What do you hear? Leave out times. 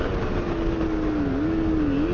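Honda CBR650R's 649 cc inline-four engine running flat out at high speed, its note climbing slowly as the bike builds toward top speed, over a loud rush of wind.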